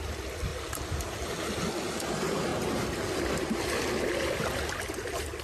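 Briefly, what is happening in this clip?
Sea water sloshing and gurgling among shoreline rocks in a steady wash that swells and eases.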